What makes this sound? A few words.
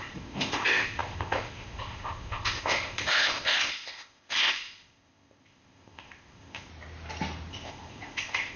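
impact wrench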